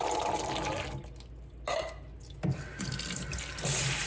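Canned chickpeas and their liquid being poured from the can into a colander in a sink, splashing at first, with a couple of sharp knocks midway. Then, from about three and a half seconds in, the faucet runs steadily onto the beans to rinse them.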